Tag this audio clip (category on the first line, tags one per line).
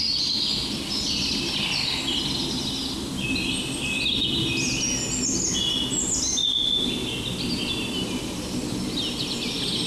Soundscapes > Nature
natural-soundscape
data-to-sound
raspberry-pi
modified-soundscape
nature
alice-holt-forest
Dendrophone
sound-installation
field-recording
phenological-recording
weather-data
artistic-intervention
soundscape